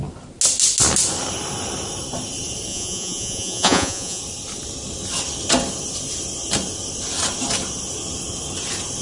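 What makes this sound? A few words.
tableware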